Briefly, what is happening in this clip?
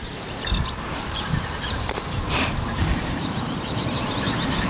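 Small birds chirping faintly, with a few low knocks and sharp clicks as bait containers are handled and set down on a rubber tyre.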